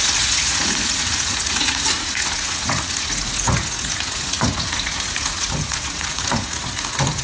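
A freshly turned chapli kabab (minced-meat patty) shallow-frying in oil in a pan over low heat: a steady sizzle with scattered crackles and pops, slowly getting quieter.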